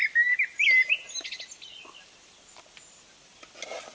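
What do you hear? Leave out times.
Birds chirping and singing throughout, with short calls and quick up- and down-sweeping whistles.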